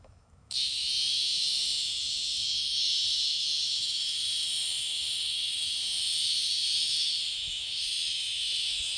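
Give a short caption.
Chorus of cicadas buzzing, a loud, high, steady drone.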